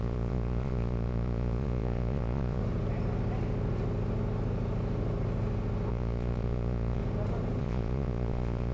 berlin, reuterstraße: verkehrsinsel - the city, the country & me: traffic island
generator at a construction site of a combined sewer
the city, the country & me: august 20, 2010
Berlin, Germany, 28 August 2010